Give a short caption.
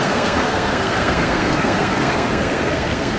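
Sea surf washing onto a beach.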